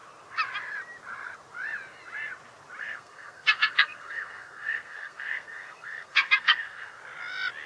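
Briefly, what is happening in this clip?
Gulls calling repeatedly.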